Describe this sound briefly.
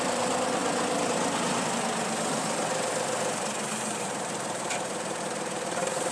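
Tractor engine running steadily under load, towing an earth scraper that is cutting into the soil. A few short sharp clanks sound over the engine.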